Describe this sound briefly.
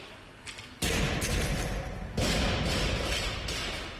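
Loaded barbell hitting the gym floor.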